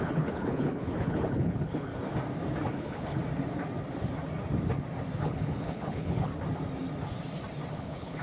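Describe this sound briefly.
Train running noise heard from a coach window, with the coach wheels clattering rapidly and steadily over the rails behind two steam locomotives double-heading ahead.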